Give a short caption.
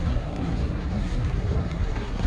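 Wind buffeting a mountain biker's camera microphone on a descent of a dirt singletrack, a constant deep rumble, with scattered knocks and rattles from the bike going over the trail.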